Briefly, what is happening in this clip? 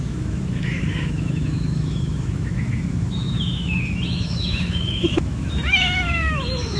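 Cat meowing several times.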